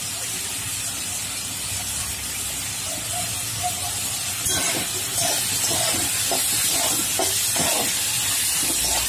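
Chopped onion, tomato, garlic, ginger and coconut sizzling in hot oil in a wok, a steady hiss of sautéing. About halfway through, a spatula starts stirring and scraping the pan in quick strokes, about two a second, and the sizzle gets louder.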